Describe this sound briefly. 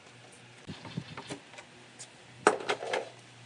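Cordless drill-driver driving small screws into brass hinges on wooden boards.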